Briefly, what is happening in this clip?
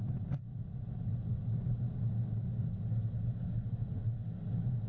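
Cabin sound of a 2015 Honda Civic Type R's 2.0-litre turbocharged four-cylinder held flat out near 7000 rpm in sixth gear at about 280 km/h top speed, a loud steady drone.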